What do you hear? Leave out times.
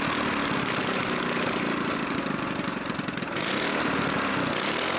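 Honda GX200 clone, a single-cylinder four-stroke small engine fitted with a GX160 head, rod and flywheel, starting up: a few short sounds.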